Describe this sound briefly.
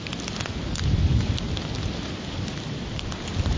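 Open wood fires crackling, with scattered sharp pops, over a low, uneven rumble.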